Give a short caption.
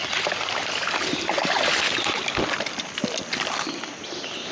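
Creek water splashing and sloshing as a small hooked fish is reeled to the bank, with the clicking of a baitcasting reel being cranked.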